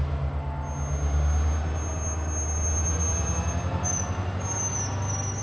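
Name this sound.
train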